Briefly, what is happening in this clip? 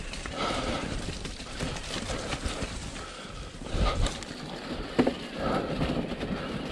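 Mountain bike running fast downhill over a muddy forest trail: tyres rolling through mud and dirt.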